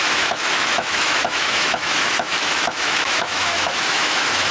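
A cleaver chopping raw meat on a wooden chopping board, about two knocks a second over a steady hiss, stopping about three and a half seconds in.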